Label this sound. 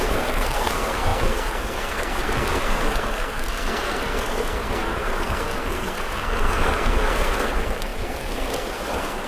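water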